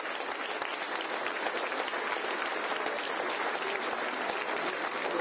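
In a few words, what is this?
applause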